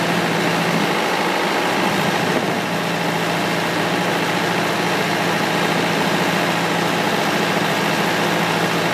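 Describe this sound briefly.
Tractor engine running steadily, powering a 13-ton foot-operated log splitter, its note shifting slightly a few times as the splitter works.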